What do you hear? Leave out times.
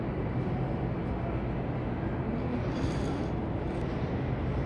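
Steady low rumble and hiss of grocery-store background noise.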